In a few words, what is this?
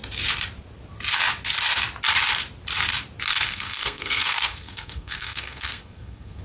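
plastic bricks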